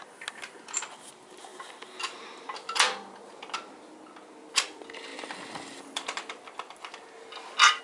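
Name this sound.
rocker arm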